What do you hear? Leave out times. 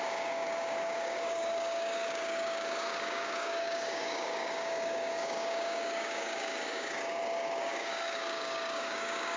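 Thermal Arc Raider 10000 Pro engine-driven welder/generator running at a steady speed, with a constant high whine over the engine noise.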